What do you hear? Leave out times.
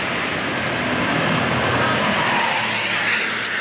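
Toll-road traffic passing close by.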